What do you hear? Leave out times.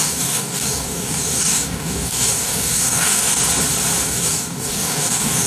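Steady hiss of background noise, with a few faint small clicks.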